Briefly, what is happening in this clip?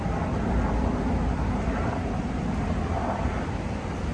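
Steady rumble of city traffic: an even, low, continuous noise with no single event standing out.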